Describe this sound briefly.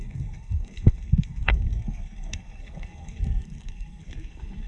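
Underwater sound through a GoPro's waterproof housing as a freediver swims along the seabed.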